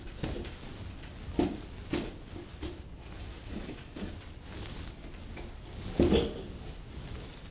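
Paint roller on an extension pole being worked in a paint bucket and its screen: irregular wet, scratchy strokes and light knocks, with a louder one about six seconds in.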